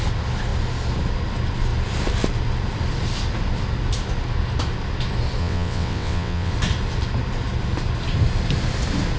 Ascolto il tuo cuore, città, I listen to your heart, city, Chapter CXXXII - "Two years after the first soundwalk in the time of COVID19": Soundwalk
"Two years after the first soundwalk in the time of COVID19": Soundwalk
Chapter CLXXXVIII of Ascolto il tuo cuore, città. I listen to your heart, city
Thursday, March 10th, 2022, exactly two years after Chapter I, first soundwalk, during the night of closure by the law of all the public places due to the epidemic of COVID19.
This path is part of a train round trip to Cuneo: I have recorded the walk from my home to Porta Nuova rail station and the start of the train; return is from inside Porta Nuova station back home.
Round trip are the two audio files are joined in a single file separated by a silence of 7 seconds.
first path: beginning at 6:58 a.m. end at 7:19 a.m., duration 20’33”
second path: beginning at 6:41 p.m. end al 6:54 p.m., duration 13’24”
Total duration of recording 34’04”
As binaural recording is suggested headphones listening.
Both paths are associated with synchronized GPS track recorded in the (kmz, kml, gpx) files downloadable here:
first path:
second path: